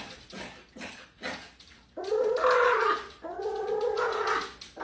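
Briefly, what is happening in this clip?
Small dog whining at a glass door in drawn-out cries whose pitch rises and falls: a few short ones.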